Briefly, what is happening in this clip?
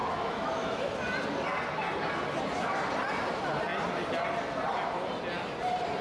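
Dogs barking and yipping in short calls throughout, over the continuous chatter of a crowd.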